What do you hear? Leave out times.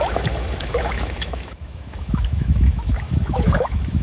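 Wind rumbling on the microphone with a few short chirps that rise in pitch over it.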